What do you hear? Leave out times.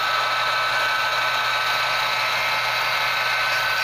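HO scale sound-equipped diesel locomotives, a Walthers NS GP60 and an Atlas NS B40-8 with Tsunami sound decoders, running under power: recorded diesel engine sound from their small on-board speakers, mixed with the whine of the models' motors and gears.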